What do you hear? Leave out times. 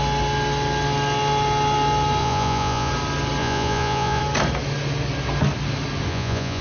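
Mazak FH480X horizontal machining center running under coolant: a steady whine from the spindle and cutter over a constant hiss and low hum.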